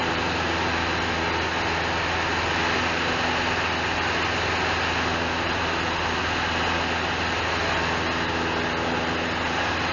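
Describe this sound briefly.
Single-engine propeller airplane's piston engine and propeller running steadily in flight, heard inside the cockpit: a loud, constant low hum with steady overtones and wind noise, unchanging in pitch throughout.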